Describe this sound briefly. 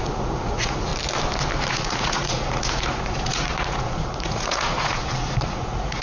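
Clear plastic sheet-protector pages of a ring binder crinkling and rustling as they are handled and turned, with scattered sharp crackles.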